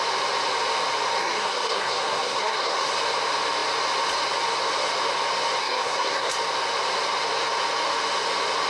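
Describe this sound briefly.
Vintage Wear-Ever Popcorn Pumper electric hot air corn popper running: its fan and heater give a steady rushing blow with a hum in it, and a few faint clicks come now and then.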